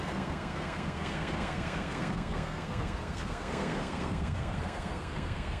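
Wind buffeting the microphone and water rushing along the hull of a sailing yacht under way, a steady rushing noise with no clear separate events.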